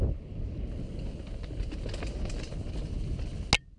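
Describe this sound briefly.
Mountain bike descending a dirt singletrack: a steady rumble of tyres on dirt and wind, with the rattling clicks of the bike's chain and parts.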